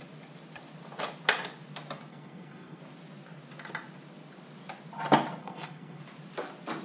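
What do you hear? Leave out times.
Scattered clicks and metallic knocks from hand tools and screws as the rear subframe screws of a Talaria TL 4000 electric motorbike are undone. A few knocks are louder.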